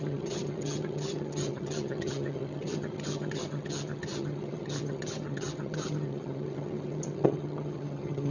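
Pump spray bottle of Mirror Effect paint spritzing onto a glass pane in quick repeated sprays, about three a second, stopping about six seconds in. Then a single knock as the bottle is set down on the wooden table.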